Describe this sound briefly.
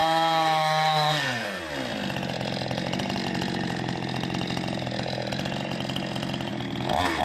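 Cheap Chinese-made two-stroke petrol chainsaw idling.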